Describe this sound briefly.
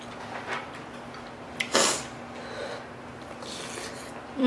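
Eating sounds from a bowl of seafood soup.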